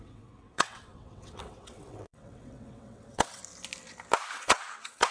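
A car tyre rolling over and crushing objects on asphalt: isolated sharp cracks, then a quick run of several cracks and pops near the end.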